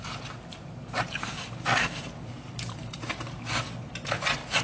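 White plastic spoon scraping and clicking against a styrofoam takeout container in short, irregular strokes while food is scooped up, with some chewing.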